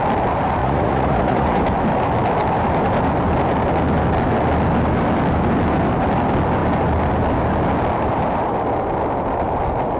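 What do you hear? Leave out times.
Steady wind rush over the microphone mixed with the Royal Enfield Continental GT 535's single-cylinder engine running at high speed.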